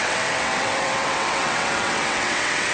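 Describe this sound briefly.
Single-seater racing car's engine under hard acceleration.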